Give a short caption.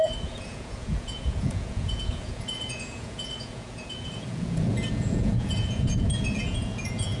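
Wind chimes tinkling irregularly in a gusty wind, many light high notes.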